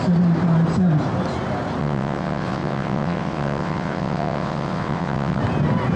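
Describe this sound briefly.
Steady outdoor background noise with no clear source.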